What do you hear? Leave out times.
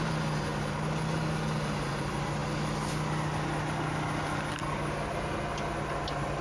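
1991 Chevrolet S10 pickup's engine idling steadily, heard from inside the cab.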